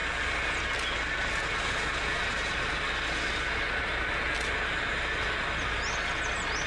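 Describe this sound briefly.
Steam exhaust of 1919 Krauss 0-8-0 tank locomotive No. 92.2271 working a train.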